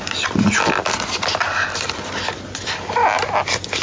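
Hands working a steel CO2 inflator loose from the zip ties holding it to its cardboard packaging card: faint scraping and rustling with scattered small clicks.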